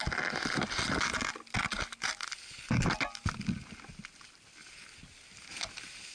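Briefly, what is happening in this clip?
Rime-coated branches and snow scraping and crunching against the camera and clothing as a climber pushes through them, in bursts.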